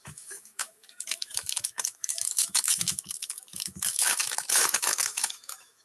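Foil wrapper of a Panini Certified basketball card pack crinkling and tearing as it is ripped open by hand: a run of quick crackles that is busiest about three and a half to four and a half seconds in and stops shortly before the end.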